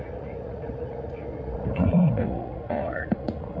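A few sharp clicks in the second half, from a computer mouse, over a steady hum. A brief mumble comes about halfway in.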